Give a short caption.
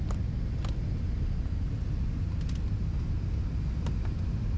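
Jet airliner taxiing, heard from inside the cabin: a steady low rumble with faint scattered ticks.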